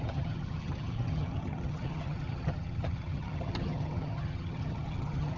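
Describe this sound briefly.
Evinrude 60 outboard motor running steadily, a low hum, with a few sharp clicks over it.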